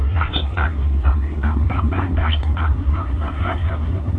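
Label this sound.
hare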